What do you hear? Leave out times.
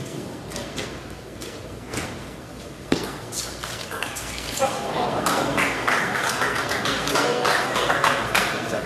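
Table tennis rally: the ball clicks back and forth off the bats and the table at a quick, even pace.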